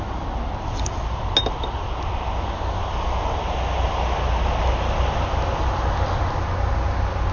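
Steady outdoor background noise, a low rumble under an even hiss, with two small sharp clicks about a second and a half and one and a half seconds in.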